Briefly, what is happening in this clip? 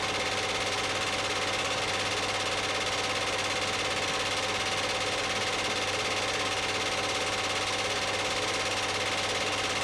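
Steady mechanical whirr and hum of a film projector running, unchanging throughout.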